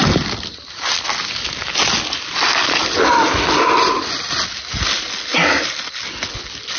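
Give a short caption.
Rummaging in a backpack: irregular rustling and crinkling of the bag's fabric and contents.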